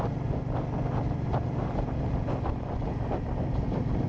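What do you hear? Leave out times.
A 2005 Suzuki Boulevard C50's 805 cc V-twin engine running steadily while riding at cruising speed. Heavy wind noise buffets the microphone of the helmet-mounted action camera in its open-backed housing.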